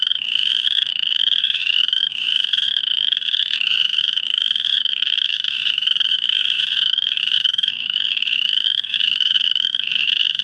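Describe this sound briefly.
A dense frog chorus: many frogs calling at once in short, high, overlapping calls that repeat without a break.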